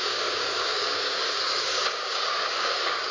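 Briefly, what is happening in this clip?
Hydraulic demolition excavator running, with metal and debris scraping and clattering as its grapple works the wreckage.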